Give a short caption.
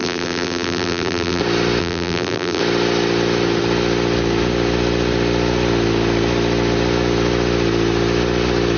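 Inline four-cylinder engine of a 2011 Honda CBR600F idling steadily through an aftermarket Leo Vince carbon silencer.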